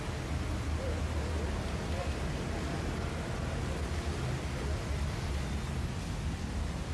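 Steady loud background noise with a deep rumble, with faint voices mixed in.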